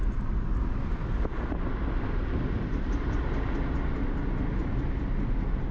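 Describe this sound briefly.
Swaraj 733 FE tractor's three-cylinder diesel engine running steadily under load as the tractor is driven along the road, a loud, even low rumble.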